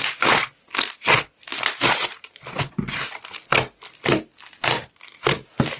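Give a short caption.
Butter slime being poked, stretched and squeezed by hand, making sticky clicks and crackles.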